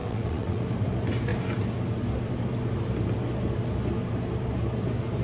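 Room air conditioner running with a steady hum, with faint rustling of paper and ribbon as a gift-wrapped shoebox is untied and opened.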